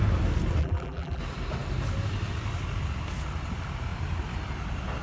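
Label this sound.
crane engine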